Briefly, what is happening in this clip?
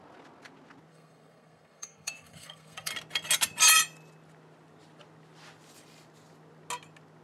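Metal-on-metal clinks and taps from tools and parts against a Ford Model T planetary transmission's drums and gears: scattered sharp knocks that ring briefly.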